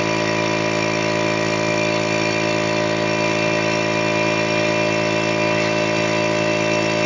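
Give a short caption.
A motor or small engine running steadily at an even pitch, with no change in speed.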